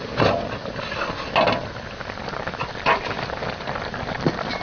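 Chicken pieces simmering in sauce in an iron wok over a wood fire, a steady bubbling sizzle. Four short knocks and scrapes come about a second and a half apart as a wooden spatula lifts off the enamel plate used as a lid.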